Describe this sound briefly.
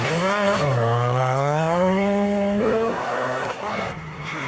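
Rally car engines at racing speed on a tarmac stage. Through a corner the engine drops and climbs in pitch several times as the driver lifts, brakes and picks up throttle.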